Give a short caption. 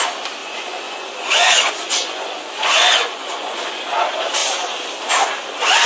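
Han Jie HC-250LR CNC tube bender working through a bending cycle: short spells of motor whine and hiss as it feeds, clamps and bends the tube.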